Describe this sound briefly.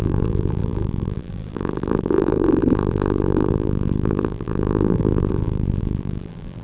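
Domestic cat purring, slowed down so it sounds deeper.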